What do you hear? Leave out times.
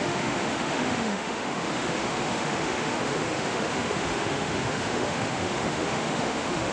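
Muddy river in flood rushing past: a steady, dense roar of fast-moving water.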